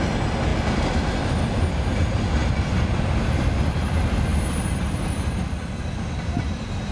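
Freight train of open-top wagons rolling past, a dense steady rumble of wheels on rail that eases slightly in the last couple of seconds.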